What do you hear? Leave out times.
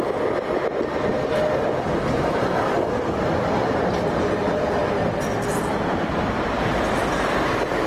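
A low-floor Škoda tram running past close by: steady rolling noise of steel wheels on the rails with a faint electric motor whine. A Tatra T3 tram comes in behind it.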